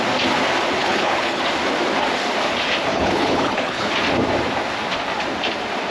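Steady rush of wind and sea water along a sailing catamaran's hulls running downwind, with a few small wave splashes.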